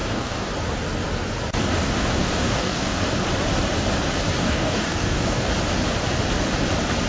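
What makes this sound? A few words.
river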